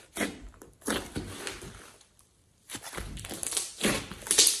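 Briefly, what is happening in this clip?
Thick orange slime mixed with clay, kneaded, stretched and pressed by hand, giving sticky crackling and clicking in irregular bursts, with short pauses between handlings.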